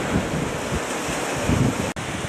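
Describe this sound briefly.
Sea surf washing steadily against a rocky shore, with wind buffeting the microphone.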